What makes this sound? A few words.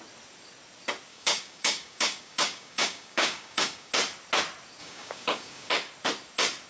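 hammer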